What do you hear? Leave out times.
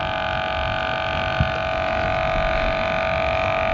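A steady electric hum made of several fixed pitches, over a low rumble.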